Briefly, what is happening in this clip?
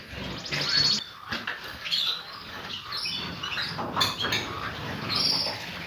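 Many small caged songbirds chirping and twittering together: short, high calls overlapping one another, broken by a few quick trills.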